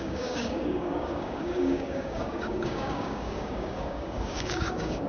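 Open-air street market ambience: a steady murmur of indistinct voices, with a few short clicks and knocks.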